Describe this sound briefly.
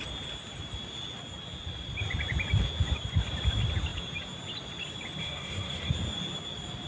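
Steady high-pitched buzz of forest insects, with soft low knocks and handling as bamboo poles are lashed together.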